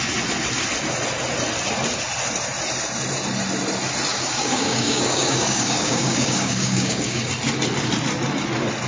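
Model train running on the layout's track: a steady electric-motor hum and wheel rumble that grows louder as the train passes close by, peaking around five to seven seconds in with light clicking.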